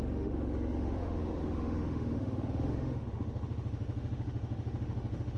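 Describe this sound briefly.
Four-wheeler (ATV) engine running steadily at low speed.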